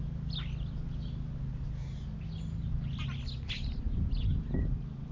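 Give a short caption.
Small wild birds at a backyard feeder chirping in many quick, scattered calls, over a steady low rumble.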